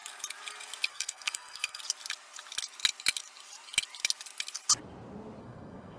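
Rapid small metallic clicks and clinks of steel screws being handled and set into a cardboard holder. They stop suddenly about four and a half seconds in, leaving only a faint low rumble.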